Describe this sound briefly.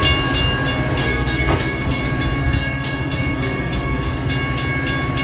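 Metra diesel-hauled commuter train pulling in and coming to a stop.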